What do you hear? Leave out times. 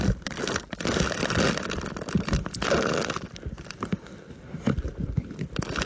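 Self-contained trash compactor crushing a cardboard box and other trash.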